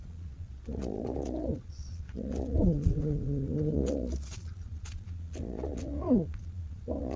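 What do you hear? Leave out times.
Cat yowling in the mating season: four drawn-out, low calls with a downward slide in pitch.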